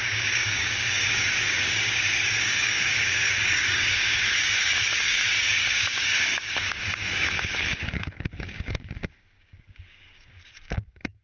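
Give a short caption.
Loud steady rush of freefall wind over the camera microphone during a BASE jump.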